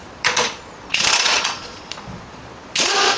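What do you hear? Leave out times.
Pneumatic impact wrench hammering on the rusty top bolt that holds the strut piston to an air spring, in three bursts.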